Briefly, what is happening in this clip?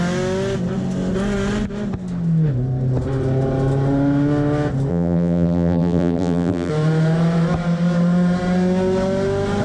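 Drift car's engine heard from inside the cabin, held at high, steady revs through a drift with tyres squealing.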